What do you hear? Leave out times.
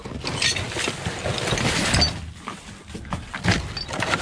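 Debris in a skip being dug through and shifted: a long run of clattering, crunching and clinking of broken material, in two bouts.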